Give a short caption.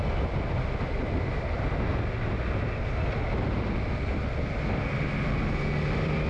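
Motorcycle engine heard from onboard at track speed.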